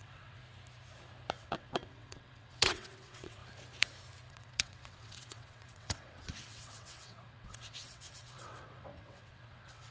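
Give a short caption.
Handling noise from a phone being set up to film: scattered taps and knocks.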